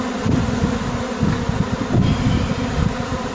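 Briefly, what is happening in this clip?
A honeybee swarm buzzing steadily as it is brought into a hive.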